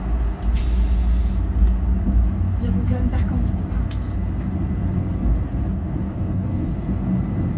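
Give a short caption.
Electric train running, heard from the driver's cab: a steady low rumble of wheels on track with a motor hum.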